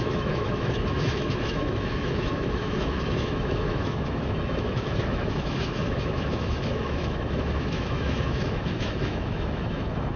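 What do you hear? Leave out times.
Railway wagon's bogie wheels rolling along jointed track, heard right at the wheel.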